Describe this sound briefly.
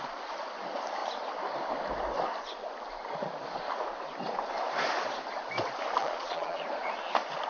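Elephant calves wallowing and rolling in a shallow waterhole: continuous water sloshing and splashing, with scattered small splashes.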